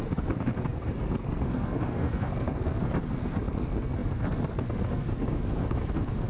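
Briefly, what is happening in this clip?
Wind buffeting the microphone over the steady running of a Kawasaki VN2000's V-twin engine while the motorcycle cruises at highway speed.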